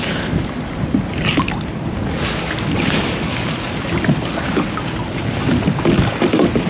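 Water lapping around a kayak with wind on the microphone, and light handling clicks as a small fish is lifted aboard on the line; a cluster of sharper knocks and rattles comes near the end.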